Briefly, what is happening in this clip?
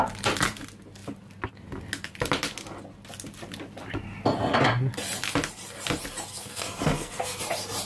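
Kitchen knife slicing garlic on a cutting board.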